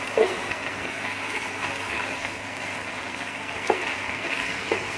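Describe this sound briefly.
Mutton pieces sizzling steadily in hot oil in an aluminium pressure cooker as they are browned, stirred with a slotted spoon. A few sharp knocks of the spoon against the pot.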